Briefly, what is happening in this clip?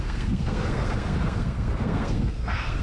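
Wind buffeting the microphone of a camera riding on a mountain bike, mixed with the rumble of tyres on a dirt trail.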